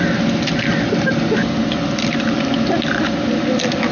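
Raw eggs being cracked one after another into a bowl: short sharp taps of shell on the rim and the wet plop of the eggs dropping in, repeated about half a dozen times.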